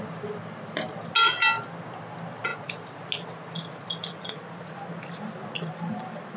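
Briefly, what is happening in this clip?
Fingers mixing and scooping rice on stainless steel plates, giving many small squishy clicks.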